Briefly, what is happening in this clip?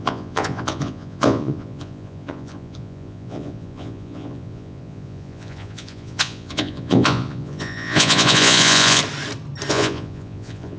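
Light metal clicks and clinks of a steel three-jaw puller being fitted over a washer's plastic transmission pulley and its T-handle screw being turned.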